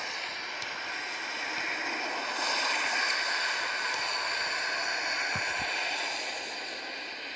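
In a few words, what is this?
train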